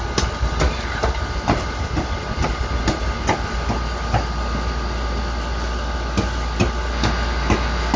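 A child's hopping footfalls on a concrete walkway: soft landings in sneakers, about two to three a second, pausing briefly in the middle before starting again. A steady low hum runs underneath.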